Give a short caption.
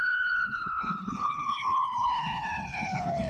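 Emergency vehicle siren sounding a slow wail.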